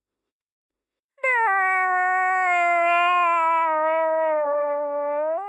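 Silence for about a second and a half, then a man's long, high-pitched scream held on one note, sagging slightly in pitch and wavering near the end.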